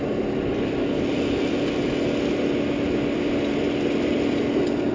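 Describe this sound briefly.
An engine running steadily at idle.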